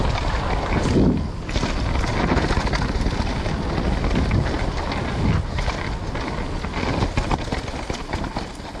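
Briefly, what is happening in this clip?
A downhill mountain bike at speed on a rough dirt trail: wind buffeting the microphone over the steady noise of tyres and bike on the ground.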